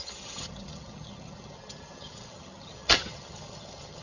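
A single sharp whoosh about three seconds in, over a low steady background hiss.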